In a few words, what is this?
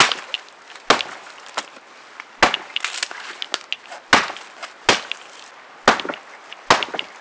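axe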